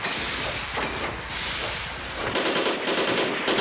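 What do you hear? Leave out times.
Steam locomotive hissing as it vents steam, with rapid bursts of rifle and machine-gun fire.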